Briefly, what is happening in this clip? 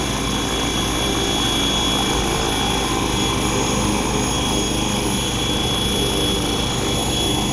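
Radio-controlled helicopter hovering and manoeuvring close by: the continuous drone of its motor and rotor blades, with a steady high whine on top.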